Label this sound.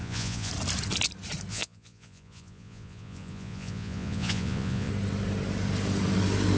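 vehicle engine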